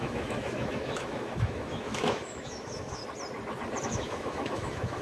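Steady mechanical engine rumble, with one brief loud clank about two seconds in. Small birds chirp several times high above it.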